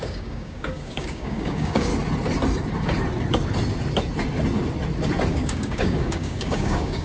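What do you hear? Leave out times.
Loaded flatcars of a freight train rolling past close by: a steady low rumble of wheels on rail, with frequent sharp clicks as the wheels cross rail joints.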